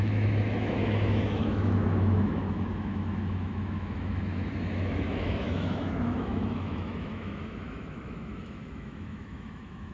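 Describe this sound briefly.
Road traffic passing.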